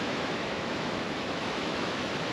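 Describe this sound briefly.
Ocean surf.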